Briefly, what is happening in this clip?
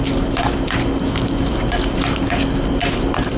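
Spatula stirring a thick garlic butter spread in a glass bowl.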